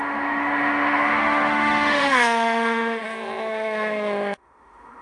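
Rally car engine held at high revs, growing louder as it approaches. Its pitch drops about halfway through and again a second later as it passes. The sound cuts off suddenly near the end.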